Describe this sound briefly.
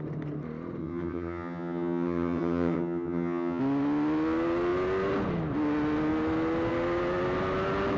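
Yamaha RD350's air-cooled parallel-twin two-stroke engine under way, climbing in pitch and dropping back at each gear change several times.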